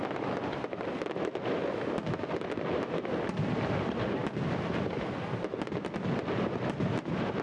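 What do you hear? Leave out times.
Professional aerial fireworks shells bursting in a dense, unbroken barrage of bangs, overlapping so closely that they run together.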